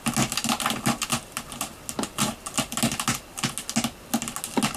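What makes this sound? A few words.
clicking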